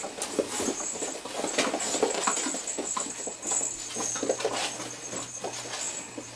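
Six-week-old puppies playing on a hard tile floor: many small clicks and patters of paws and claws, toys knocking about, and brief little puppy grunts and whines.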